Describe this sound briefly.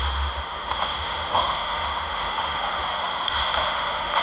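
Ice hockey play heard from rinkside.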